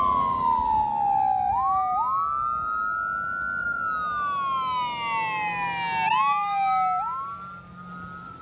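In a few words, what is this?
siren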